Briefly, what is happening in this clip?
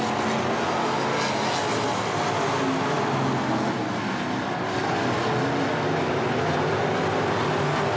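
Loud engines of several USRA B-Modified dirt-track race cars running at racing speed as the pack laps the oval. The overlapping engine notes rise and fall as the cars pass and power off the turns.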